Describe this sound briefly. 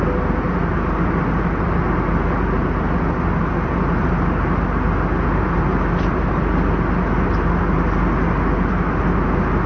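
Steady cabin noise of an Airbus A321neo in cruise: a constant rush of airflow over the fuselage with the low drone of its geared turbofan engines.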